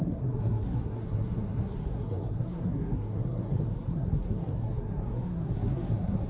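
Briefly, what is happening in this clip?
Car travelling at speed on an expressway: a steady low rumble of tyres on the road and engine, with a few brief thumps.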